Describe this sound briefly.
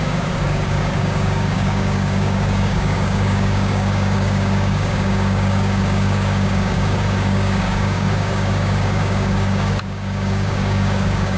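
2010 Porsche 911 GT3's 3.8-litre flat-six engine idling steadily.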